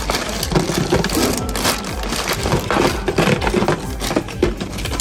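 Crinkling and rustling with many small, irregular clicks and knocks as plastic toy ponies and their packaging are handled.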